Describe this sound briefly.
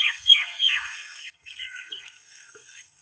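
Birds chirping.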